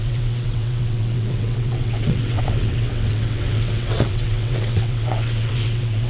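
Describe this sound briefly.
Dry reeds and tall grass rustling and crackling in short irregular bits as they are brushed against, over a steady low hum.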